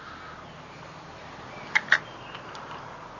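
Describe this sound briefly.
Handling noise on a handheld camera: sharp clicks and taps in three pairs.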